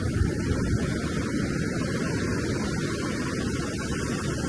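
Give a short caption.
Ocean surf washing along a sandy shore, a steady low rush with no separate breaks standing out.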